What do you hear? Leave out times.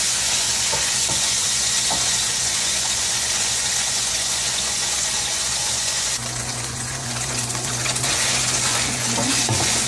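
Cubes of tofu sizzling as they fry in hot oil in a nonstick wok, with a spatula scraping and turning them now and then.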